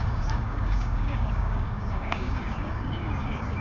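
Indistinct chatter of voices around a softball field over a steady low rumble, with one sharp knock a little past halfway.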